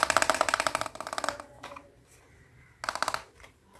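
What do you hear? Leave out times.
Small hard plastic toy pieces being handled, clicking and rattling in rapid runs.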